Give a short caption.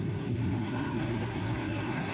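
A Manchester Metrolink M5000 tram passes close by: a rising, heavy rail rumble with a high whine over it as it goes past, and a couple of sharp clicks from the wheels on the track.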